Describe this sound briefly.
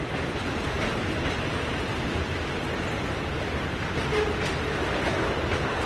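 Freight train's boxcars and tank cars rolling past, a steady rumble of wheels on rail with scattered clicks.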